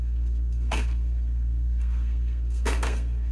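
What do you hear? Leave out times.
Peanut butter M&Ms dropped one at a time into a coffee-cup lid while being counted, about nine short sharp clicks at irregular spacing, over a steady low hum.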